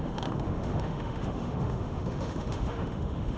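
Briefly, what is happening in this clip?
Mountain bike descending a dry dirt trail: a steady rumble of tyres rolling over dirt and gravel, with scattered sharp clicks and knocks as the bike rattles over bumps.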